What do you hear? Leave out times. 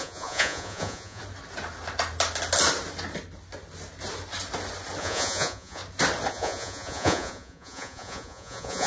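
Fabric travel packing pouches and their packaging being handled and unpacked: irregular rustling and rubbing.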